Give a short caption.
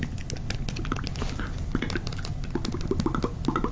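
Close-miked ASMR mouth sounds: inaudible whispering with a dense, continuous run of small mouth clicks and crackles.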